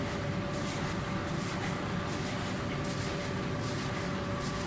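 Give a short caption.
Inline flexo printer slotter for corrugated carton boxes running: a steady mechanical hum with a constant whine and a quick, uneven clatter of clicks over it.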